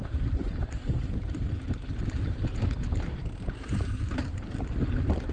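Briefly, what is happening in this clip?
Cyclocross bike being ridden over rough ground: loud, steady wind buffeting on the microphone, with a dense rattle of the bike and tyres over the terrain.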